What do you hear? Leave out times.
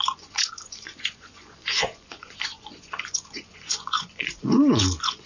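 Close-miked chewing of a mouthful of burrito: wet smacking and many small mouth clicks.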